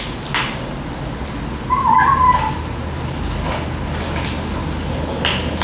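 A Siamese cat gives one short meow about two seconds in, with a couple of faint soft clicks before and after it.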